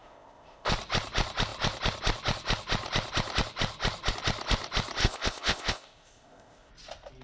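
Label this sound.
airsoft gun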